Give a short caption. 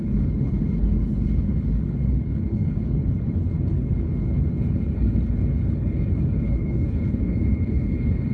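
Jet airliner engines at takeoff power heard from inside the cabin as the plane lifts off and climbs. The sound is a steady, even roar.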